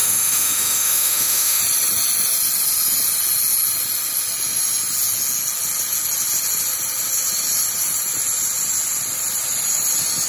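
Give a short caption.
Angle grinder's abrasive disc grinding a steel axle shaft as it turns in a lathe.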